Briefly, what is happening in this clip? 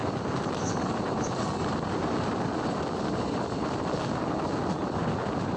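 Passenger train running at speed, a steady rumble of wheels on the track, with wind on the microphone held out of the coach window.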